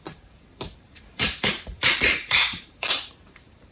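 A person's hands making a quick, uneven series of about ten sharp snaps and claps.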